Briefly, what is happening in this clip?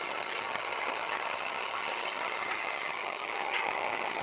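Cooling fan of a running Sony LCD projector.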